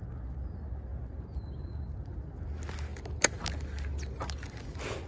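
Wind rumbling on the microphone, with a few faint bird chirps. From about two and a half seconds in, a fishing rod and baitcasting reel are handled, giving a run of clicks and rustles, one sharp loud click among them.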